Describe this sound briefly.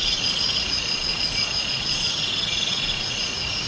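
Chorus of night insects: steady, rapid cricket-like trills.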